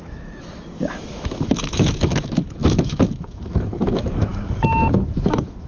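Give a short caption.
Water splashing and sloshing around a kayak in a run of irregular splashes.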